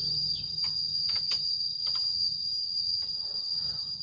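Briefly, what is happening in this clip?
Steady, high-pitched drone of insects in the surrounding trees, unbroken throughout.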